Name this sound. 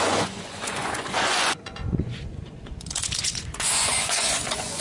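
car tyre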